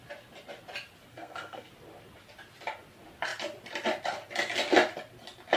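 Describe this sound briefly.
Packaging of an instant noodle cup being handled: the lid peeled back and a foil seasoning sachet pulled out, crinkling and rustling in irregular bursts.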